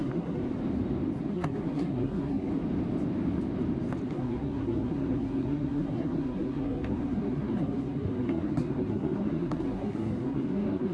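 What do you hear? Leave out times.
Cabin noise of an Airbus A350-941 taxiing: the steady rumble of its Rolls-Royce Trent XWB-84 engines at taxi power and the aircraft rolling on the taxiway.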